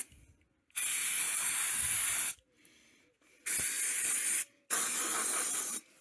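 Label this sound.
aerosol spray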